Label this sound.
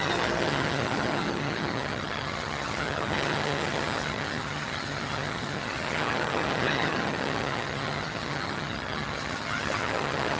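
ocean waves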